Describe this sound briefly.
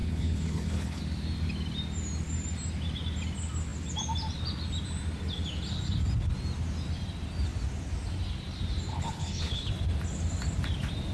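Small birds chirping and calling on and off, in short quick notes, over a steady low outdoor background noise.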